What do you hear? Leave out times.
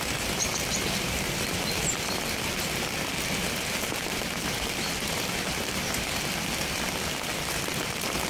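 Steady rain falling, with many individual drop hits ticking through an even hiss, and a few brief high chirps now and then.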